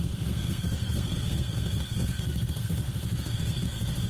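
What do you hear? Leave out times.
Roush 427R V8 in a Cobra replica cold-started on Holley fuel injection without touching the throttle, exhausting through side pipes.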